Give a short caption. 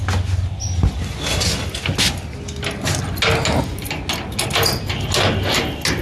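A metal grille gate rattling and clanking as it is handled and opened, in a run of irregular clicks and knocks with a brief squeak or two.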